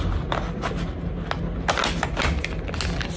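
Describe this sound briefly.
A square of origami paper being folded and creased by hand: soft rustling with a handful of sharp crackles.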